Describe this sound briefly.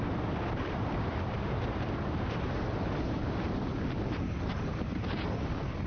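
Wind buffeting the microphone of a motorcycle on the move, with the bike's engine running steadily underneath.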